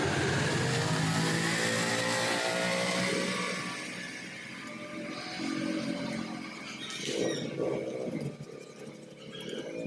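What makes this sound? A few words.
vehicle engine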